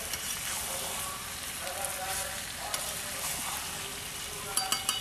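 Chicken pieces in thick spice masala sizzling in a frying pan as a spatula stirs and scrapes them through the pan: the slow frying ('kosha') stage of a chicken curry. Near the end the spatula knocks against the pan a few times in quick succession.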